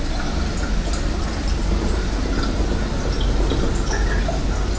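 Moving escalator running with a steady low rumble, with small scattered clicks and pings over it.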